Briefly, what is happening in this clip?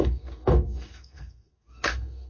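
Irregular clicks, taps and knocks of hands and a hand screwdriver working at a Homelite petrol chainsaw's plastic air filter housing as its screws are undone, with a few louder knocks.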